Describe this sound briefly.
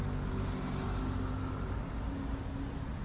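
Road traffic on a wet, slushy street.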